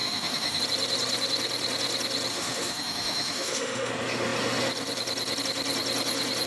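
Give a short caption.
Metal lathe cutting a groove with a cutoff tool plunged into the spinning workpiece: a steady high-pitched whine from the cut over the lathe's motor hum.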